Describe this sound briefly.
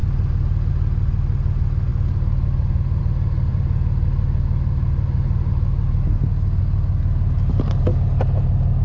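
2006 Dodge Ram 3500 pickup's engine idling steadily.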